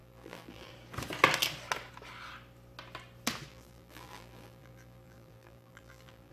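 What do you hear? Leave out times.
Light handling noises on a countertop: a few soft clicks and knocks with some plastic rustling as the alarm hub's power cord and parts are moved about, over a faint steady hum.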